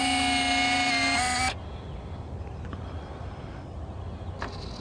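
Electric retractable landing gear of an Avios C-130 Hercules RC model plane retracting: a steady motor whine that cuts off after about a second and a half as the wheels close. A click and a faint high hum follow near the end.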